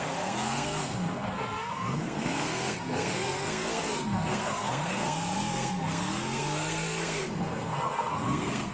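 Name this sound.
drift car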